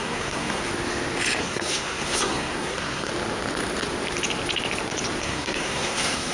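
Young gray tabby kitten purring close up, with scattered soft clicks and rustles as its fur and paws brush against the camera.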